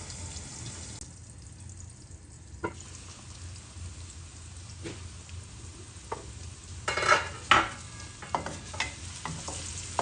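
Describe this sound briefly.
Sliced onions sizzling as they fry in oil in an aluminium wok, browning, with a spatula scraping and knocking against the pan as they are stirred.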